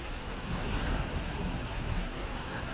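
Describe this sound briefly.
Kayak being paddled over calm water.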